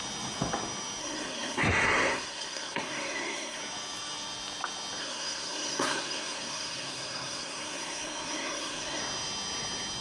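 Weimaraner puppy shifting on a cushion and mouthing a plush toy: a sudden rustling thump about one and a half seconds in, then a few sharp clicks and a soft knock, over a faint steady electrical hum.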